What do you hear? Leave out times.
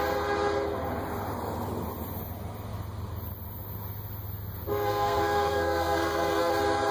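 Freight locomotive's multi-chime air horn sounding two blasts as it approaches.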